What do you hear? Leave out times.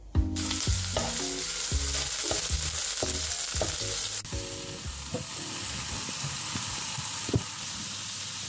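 Meatballs and chopped vegetables sizzling in hot oil in a wok as they are stir-fried.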